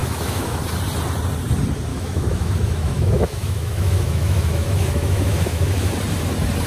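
Motorboat running at speed: a steady low engine drone under heavy wind buffeting on the microphone and the rush of water off the hull.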